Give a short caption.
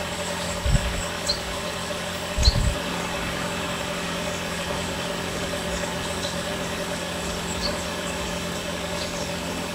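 Steady low hum of vehicle engines idling.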